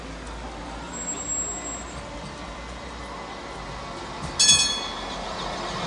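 Tram running with a steady rumble, and a brief, high ringing sound a little before the end, the loudest moment.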